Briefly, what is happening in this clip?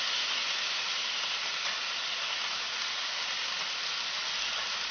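HO scale model freight trains rolling along the track: a steady rushing hiss of metal wheels on rail and running locomotive motors.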